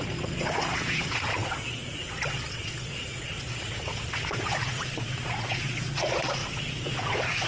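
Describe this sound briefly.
Irregular splashing and swishing footsteps of people wading through wet grass and shallow field water, over a steady high chorus of frogs calling.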